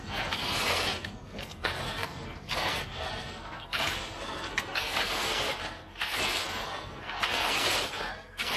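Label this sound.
concrete rake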